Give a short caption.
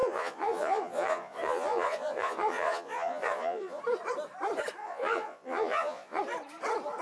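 Many dogs barking at once in a loud, unbroken chorus of overlapping barks.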